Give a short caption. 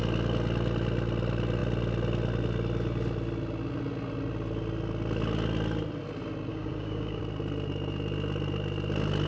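A heavy vehicle's engine running steadily with a deep, even hum.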